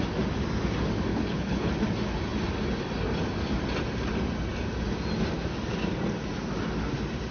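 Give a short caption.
Freight train flatcars rolling past: a steady rumble of steel wheels on the rails, with irregular clicks as the wheels cross rail joints.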